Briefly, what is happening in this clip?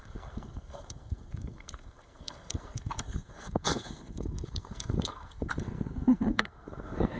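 Outdoor wind buffeting the microphone as an uneven low rumble, with scattered clicks and knocks from the camera being handled.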